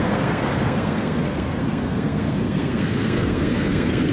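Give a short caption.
Heavy ocean surf breaking and washing up the beach: a steady rush of noise that swells and eases as the waves come in.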